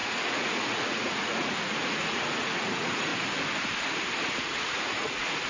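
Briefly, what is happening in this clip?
A wide, multi-tiered waterfall in heavy flow: a loud, steady rush of white water pouring over broad rock steps, unchanging throughout.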